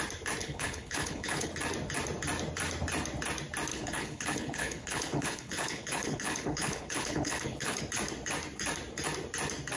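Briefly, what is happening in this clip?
Hand-cranked friction apparatus for the mechanical equivalent of heat being turned quickly and steadily, giving a fast, even run of mechanical clicks. The crank drags a cord around a metal cylinder, heating it by friction.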